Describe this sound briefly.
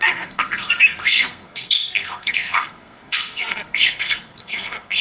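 Pet budgerigar chattering: rapid warbles, squeaks and squawks in bursts, broken by short pauses.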